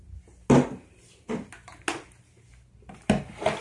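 A clear bowl of slime set down on a table with a sharp knock, followed by a few lighter knocks and a second firm knock near the end as items on the table are handled.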